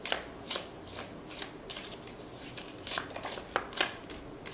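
A deck of oracle cards being shuffled by hand: a run of short, irregular card snaps and flicks.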